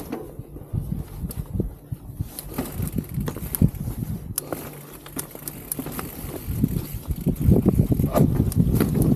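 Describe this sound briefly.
Specialized Status 160 mountain bike riding a bike-park trail: tyres on dirt and gravel with a steady run of small knocks and rattles from the bike.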